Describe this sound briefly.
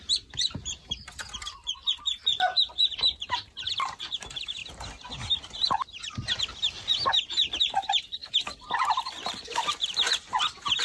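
A brood of newly hatched Muscovy ducklings peeping in a rapid, high, continuous chorus.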